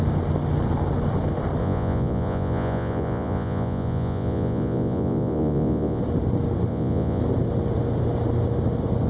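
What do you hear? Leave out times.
Engine of a 1989 Thompson Carrera 220 cruiser running steadily under way, with water rushing past the hull and wind on the microphone. The engine is newly installed and still being broken in, so it is run below full throttle.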